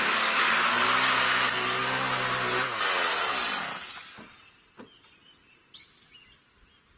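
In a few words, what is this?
circular saw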